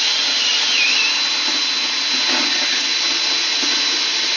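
Chauvet Funfetti confetti machine's blower fan running steadily with a high whine, blowing loaded confetti out into the air.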